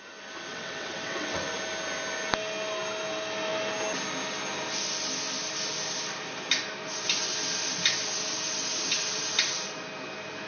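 CNC machining center milling a steel mold component: a steady spindle whine with grinding cutting noise, and a sharp click a little over two and a half seconds in. From about five to ten seconds in comes a loud hiss, followed by several short sharp hisses.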